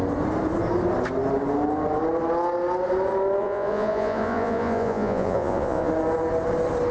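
Articulated city bus accelerating through a turn, its engine note rising steadily in pitch for about five seconds and then easing off slightly, over the hum of street traffic. A single sharp click sounds about one and a half seconds in.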